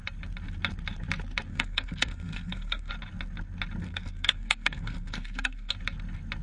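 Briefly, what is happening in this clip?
Rowing double scull moving through the water, heard through a camera fixed to the boat: a steady low rumble of hull and water with a dense crackle of fine ticks on top.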